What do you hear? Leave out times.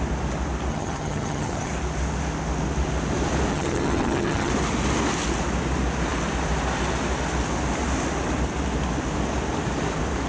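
Sea surf breaking and washing over a rocky shoreline, a steady rushing with slight swells in loudness.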